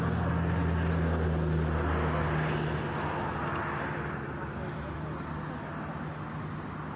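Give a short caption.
Highway traffic passing close by.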